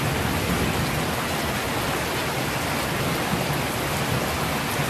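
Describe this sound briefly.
Steady rain falling.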